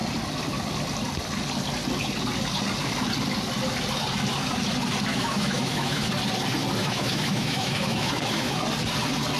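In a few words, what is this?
running water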